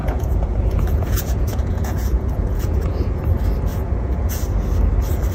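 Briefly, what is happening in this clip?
Brush pen tip scratching and brushing on sketchbook paper in short, scattered strokes, over a steady low rumble.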